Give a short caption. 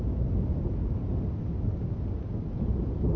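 Rolling thunder rumbling low and continuously, swelling and fading several times, with rain falling.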